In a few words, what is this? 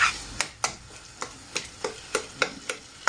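frying mince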